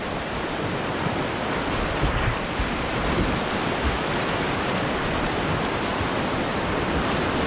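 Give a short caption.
Whitewater rapids of the Nantahala River's Cascades at 250 cfs rushing loudly and steadily around a kayak, heard up close from the boat as it runs the rapid.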